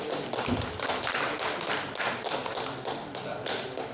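Scattered applause from a small audience: a few people clapping, with the separate claps standing out at an uneven pace rather than merging into a wash.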